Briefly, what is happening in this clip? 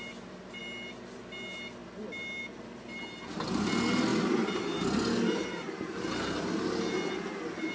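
Forklift engine running.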